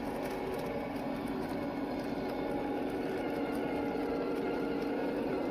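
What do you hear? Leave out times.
Simulated diesel truck engine from a GT Power multi-function sound unit in a Tamiya King Hauler RC truck, playing through its small speaker as the truck drives, its pitch rising and falling with the throttle. Underneath are the electric drivetrain and the tyres crunching over dry grass and dirt.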